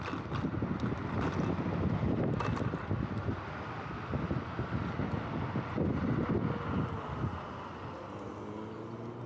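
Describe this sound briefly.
Wind buffeting the microphone and tyre noise from a Vsett 10+ electric scooter on the move.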